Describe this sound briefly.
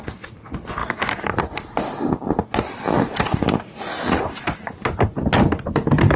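Crinkly, water-damaged magazine pages being turned by hand, one after another.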